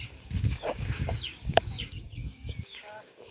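Short bird calls, clucks and chirps typical of village chickens, over a low rumble that stops abruptly about two and a half seconds in.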